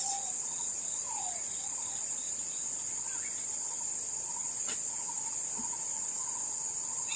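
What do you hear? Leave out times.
Steady high-pitched insect chorus of tropical forest with scattered bird calls.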